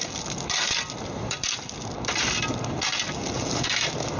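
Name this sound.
shovel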